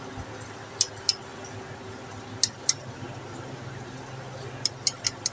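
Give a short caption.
Flashlight switch on a handheld stun-gun baton clicking: about eight sharp clicks, mostly in quick pairs.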